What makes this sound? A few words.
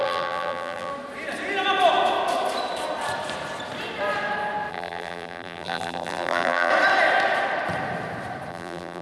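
futsal game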